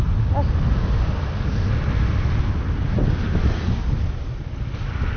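Wind buffeting the microphone of a riding motorcycle at road speed, a dense steady rumble with the bike's engine and tyre noise underneath.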